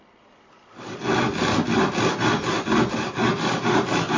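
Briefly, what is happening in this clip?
Japanese hand saw cutting across a 14 mm cedar board.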